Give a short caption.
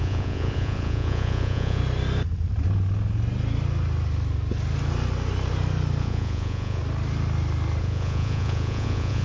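Can-Am ATV engine running at low trail speed, the revs rising and easing with the throttle.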